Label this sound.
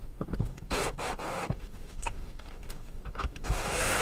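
cordless drill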